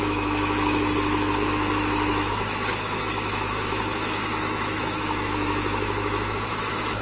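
JCB 3DX backhoe loader's four-cylinder diesel engine running steadily as the backhoe arm digs.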